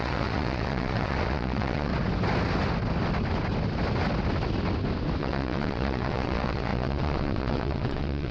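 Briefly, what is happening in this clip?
Loud in-car racing noise from a Mk4 Ford Fiesta stock car under way on a wet track: engine, drivetrain and road noise running flat out, with wind buffeting the microphone.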